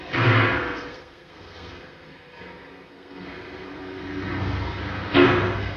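Hands pressing and sealing soft rice-flour dough around coconut filling over a plastic bowl, with two short rubbing or handling noises, one about half a second in and one near the end, against quiet room tone.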